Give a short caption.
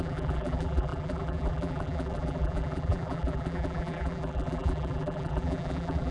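Dirt bike engine idling steadily, heard close up from its own handlebars.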